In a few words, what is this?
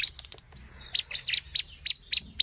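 prinia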